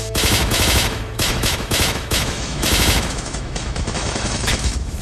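A firefight of rapid automatic rifle fire in bursts of many shots, heaviest in the first three seconds and sparser after.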